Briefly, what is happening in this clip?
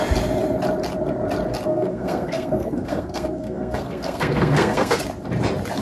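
A hand-spun turntable carrying a painted canvas.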